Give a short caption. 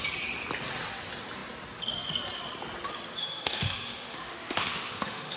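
Badminton rally.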